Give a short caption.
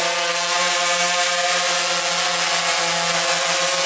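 DJI Phantom 3 Advanced quadcopter's propellers whining steadily overhead, a stack of several tones that shift slightly in pitch as it climbs and comes back down. The noise is a little stronger than usual because the drone is carrying the weight of a flashlight fitted to it.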